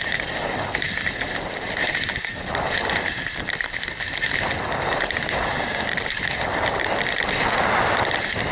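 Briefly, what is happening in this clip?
Kick scooter rolling over a cobblestone road: a continuous, uneven rattling clatter of the wheels and frame on the stones.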